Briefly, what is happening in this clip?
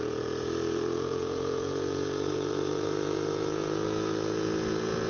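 Honda PC50 moped's small single-cylinder four-stroke engine running under way.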